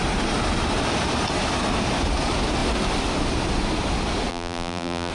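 Sea surf breaking on a rocky pebble shore, a steady even wash of waves, with a low wind rumble on the microphone.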